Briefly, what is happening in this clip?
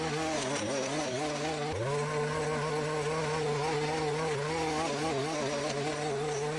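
A small engine running with its revs wavering up and down.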